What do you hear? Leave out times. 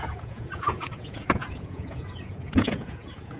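A few sharp clicks and taps from hands handling small craft pieces on the table.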